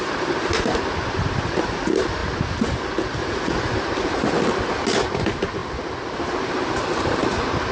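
Handling of embroidered box clutch bags: a few sharp clicks and knocks from the bags and their metal frames, the loudest about four and a half seconds in, over a steady background hum.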